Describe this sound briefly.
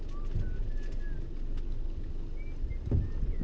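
Steady low rumble of wind and water on a small fishing boat at sea.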